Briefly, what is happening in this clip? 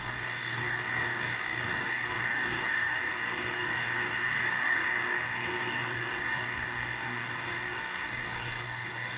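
AC TIG welding arc buzzing steadily as it melts filler into a hole in an aluminium motorcycle cylinder head.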